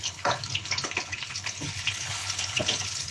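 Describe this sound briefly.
Sliced chillies sizzling in hot oil in a wok.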